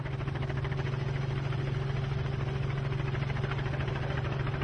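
Light helicopter in flight, heard from inside the cabin: a steady low drone with a fast, even rotor beat.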